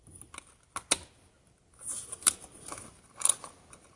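Ratchet and socket clicking and clinking faintly against metal while working on an ignition coil retaining bolt, with a few sharper ticks about one, two and a half and three and a half seconds in.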